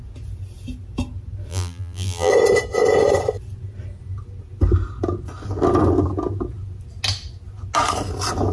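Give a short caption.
Gauze cloth being rustled and handled as it is spread inside a stainless steel Instant Pot inner pot.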